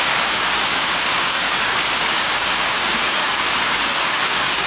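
Heavy rain pouring down steadily on the tent canopies, an even, unbroken hiss.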